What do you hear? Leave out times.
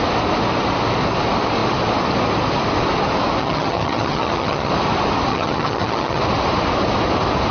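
Creek water rushing over a low rock ledge, a steady rush that grows slightly louder as the flow swells with a flash flood.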